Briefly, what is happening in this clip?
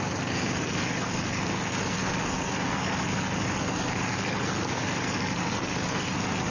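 Class M2c diesel-electric locomotive's engine running steadily, heard from the cab doorway, over the noise of the moving train.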